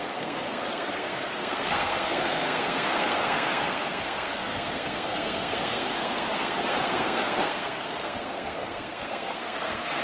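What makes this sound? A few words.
sea waves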